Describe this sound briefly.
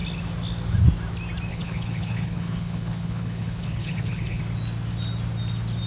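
Birds calling and trilling in the dawn chorus over a steady low hum.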